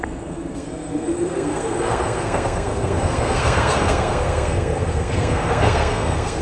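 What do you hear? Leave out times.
Schindler 5500 elevator car starting off and travelling, heard from inside the car.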